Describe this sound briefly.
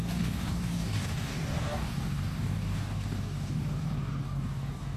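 A pickup truck's engine revving and running as it is driven in circles on a grass field, its pitch rising and falling, with people's voices over it.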